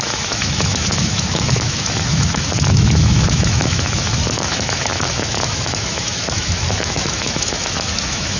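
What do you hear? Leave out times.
Steady rain falling on leaves, a dense hiss full of individual drop patters.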